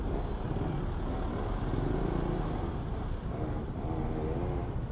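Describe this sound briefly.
Motorcycle engines in slow, stop-and-go street traffic, the engine note rising and falling several times as the bikes pull away and slow down, over a steady traffic rumble.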